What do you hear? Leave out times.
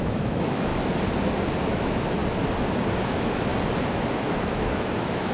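Heavy typhoon surf breaking: a steady roar of crashing waves and white water.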